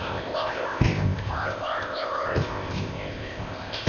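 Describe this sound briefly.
Many people chatting at once in a reverberant gymnasium, with several dull thuds of balls bouncing on the gym floor.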